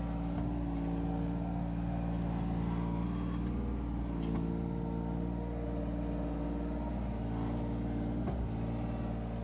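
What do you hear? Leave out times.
Kobelco mini excavator's diesel engine and hydraulics running steadily as it digs into a soil bank. The engine note shifts a few times as the load on the boom and bucket changes.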